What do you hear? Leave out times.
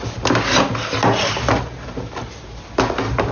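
Irregular clicks, taps and rubbing of small hard objects being handled, scattered unevenly rather than in a steady rhythm.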